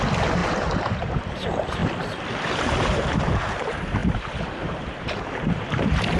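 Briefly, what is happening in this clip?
Wind buffeting the microphone over the rush and slap of choppy sea water around a paddled sea kayak, with the splashes of paddle blades.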